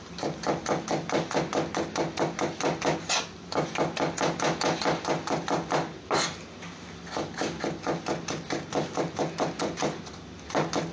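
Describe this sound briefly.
Chef's knife chopping tomatoes on a plastic cutting board.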